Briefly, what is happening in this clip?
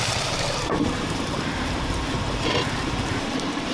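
Sardines and masala sizzling in hot oil in a black clay pot while a spatula stirs them.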